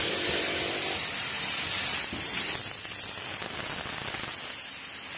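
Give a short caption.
Automatic inner-sanding machine abrading the inside of a spinning aluminum pot: a loud, steady hiss of abrasive on metal over the machine's running motor.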